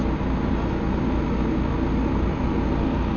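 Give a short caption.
Car ferry's engines running steadily as the ship gets under way out of harbour: an even, loud low rumble with a steady hum, unbroken throughout.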